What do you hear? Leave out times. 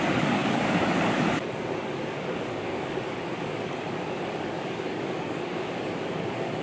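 Creek water running over rocks: a steady rush of flowing water.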